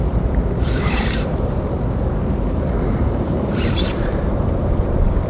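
Steady low wind rumble on the microphone over open water, with two short hissing bursts, one about half a second in and one about three and a half seconds in.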